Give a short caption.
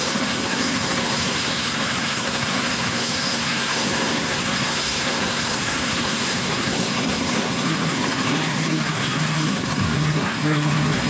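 Bell 206 JetRanger III helicopter running on the ground with its main rotor turning: a steady turbine whine over the rotor and engine noise.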